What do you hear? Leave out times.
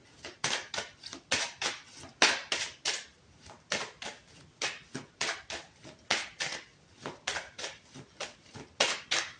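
A deck of Kipper fortune-telling cards being shuffled and handled by hand.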